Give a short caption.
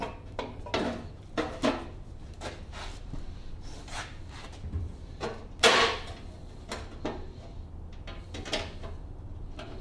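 Screwdriver clicking and scraping against the sheet-metal muffler cover of an Ingersoll garden tractor as it is being unscrewed.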